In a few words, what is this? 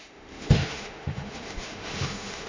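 plastic bag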